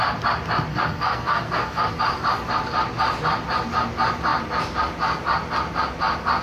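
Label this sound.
model train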